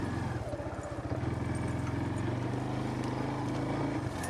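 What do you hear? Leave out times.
A vehicle's engine running as it drives along a rough farm track, its pitch dropping and rising several times as it slows and speeds up.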